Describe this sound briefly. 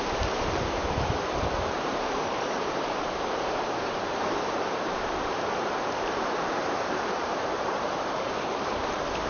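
Rushing of a swollen, fast-flowing muddy river in flood: a steady, loud rush of water.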